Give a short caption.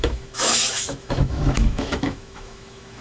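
A wooden interior door of an RV being handled.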